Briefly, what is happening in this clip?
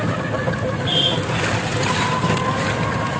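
Steady road and wind rumble of a small three-wheeler rickshaw in motion, heard from the passenger seat, with a faint steady whine.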